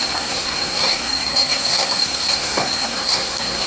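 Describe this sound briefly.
Small plastic zip-lock bags of resin diamond painting drills being handled: faint crinkling rustles and light taps.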